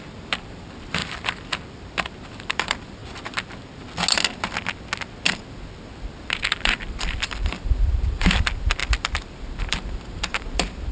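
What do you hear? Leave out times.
Steller's jay pecking and rummaging among peanuts in the shell and corn on a metal tray close to the microphone: a run of irregular dry clicks and taps.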